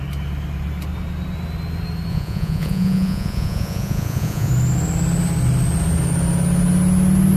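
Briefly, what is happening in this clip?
6.0 Powerstroke turbo-diesel V8 accelerating under load while towing a trailer, its KC 10-blade turbo whistling.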